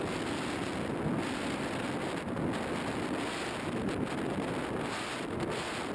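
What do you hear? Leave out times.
Loud, steady wind buffeting on a GoPro camera riding on the nose of a Skysurfer RC foam plane in flight.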